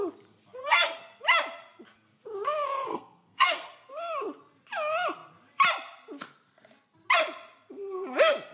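A dog holding a large rawhide bone in its mouth gives a string of short barks with a wavering, rising-and-falling pitch, about one a second.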